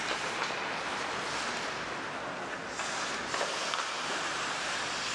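Ice hockey play heard from the rinkside: a steady scraping hiss of skates on the ice, with two sharp clacks of hockey sticks and puck about three and a half and four seconds in.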